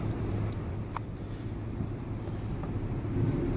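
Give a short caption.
Steady low hum of idling vehicle engines.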